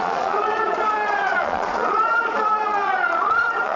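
Football crowd in the stands shouting and chanting together, celebrating a goal for the home side.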